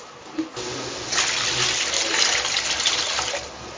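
Water poured into a hot wok of sauce, hissing and bubbling as it hits the pan. The rush starts under a second in and eases off near the end.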